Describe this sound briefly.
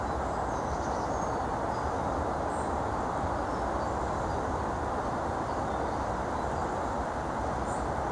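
Steady outdoor background noise with a low rumble, and faint, short, high chirps of small birds scattered through it.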